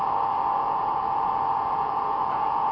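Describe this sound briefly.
FC50WD mobile foam-concrete unit running with a steady, unbroken machine drone that centres on a high hum.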